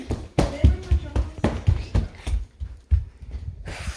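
A string of irregular low thumps and knocks, roughly a dozen over a few seconds, uneven in spacing and strength.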